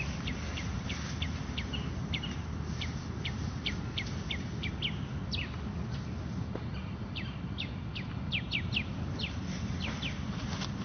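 A bird chirping in a quick series of short, sharp chirps, pausing briefly midway, over a low steady rumble.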